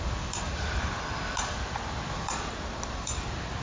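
Computer mouse button clicking: four sharp clicks roughly a second apart, with a fainter click just before the last, over a faint low hum.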